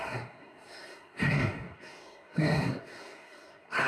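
A woman's short, forceful exhalations, four of them about one every second and a half, the last the loudest: breaths of effort timed to each rep of explosive push-ups from the knees.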